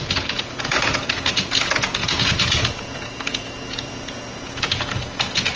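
Computer keyboard typing: two runs of quick keystrokes with a pause of about two seconds between them.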